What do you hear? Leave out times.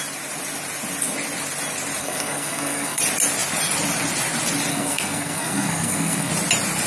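Metal spoon stirring shredded cabbage and carrot with mayonnaise in a glass bowl, with irregular sharp clinks of the spoon against the glass.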